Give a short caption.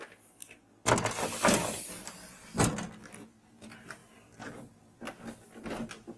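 Footsteps going down wooden stairs, with irregular knocks and creaks and close rustling handling noise as a kitten is carried.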